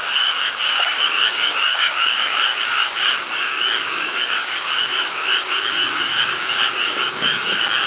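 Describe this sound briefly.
Chorus of many frogs calling together, a dense, rapid, unbroken trilling.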